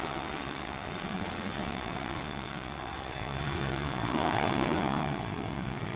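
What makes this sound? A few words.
jet engine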